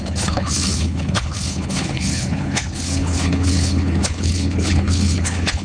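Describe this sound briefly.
Antique Witte stationary gas engine running very slowly and cold.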